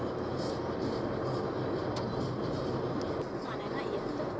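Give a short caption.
Inside a bus driving at speed on a highway: a steady drone of engine and road noise with a low hum underneath.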